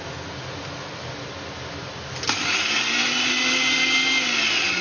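Electric mixer grinder with a steel jar crushing soaked rice. The motor starts abruptly about halfway in, runs steadily for a couple of seconds, and winds down as it is switched off near the end.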